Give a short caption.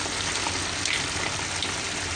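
Diced chicken sizzling in a frying pan as sauce is squeezed onto it: a steady low sizzle with scattered sharp pops and crackles.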